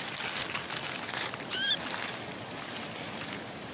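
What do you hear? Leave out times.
Dry leaves and debris rustling and crackling as they are disturbed.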